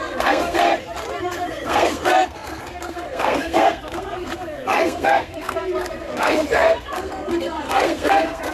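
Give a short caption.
A crowd of protesters chanting a slogan together, repeating it over and over in a steady rhythm.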